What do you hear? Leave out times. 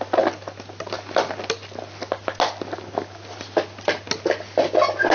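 Irregular small clicks and taps of fingers placing rubber loom bands onto the pegs of a plastic loom.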